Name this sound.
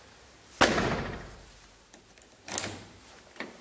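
hammer; car engine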